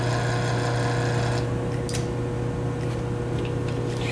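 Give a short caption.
Duff-Norton MPB6905 mini-pack electric linear actuator's motor running as it retracts the translating tube.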